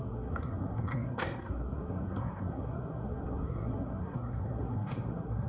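Scattered light clicks and ticks from the plastic and die-cast parts of a First Gear model front-loader garbage truck being worked by hand, about half a dozen, the sharpest about a second in, over a steady low hiss.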